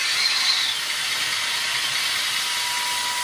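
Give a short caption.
Sound decoder of an H0m Rhaetian Railway model train: a hiss.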